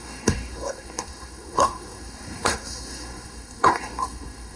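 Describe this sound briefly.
Plastic Play-Doh tub and its lid being handled: a scatter of irregular sharp plastic clicks and knocks.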